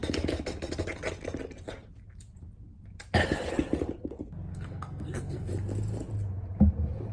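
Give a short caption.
A man burping and breathing hard in several separate bursts, one a pitched, falling belch, after gulping carbonated water to cool a mouth burning from very spicy ramen.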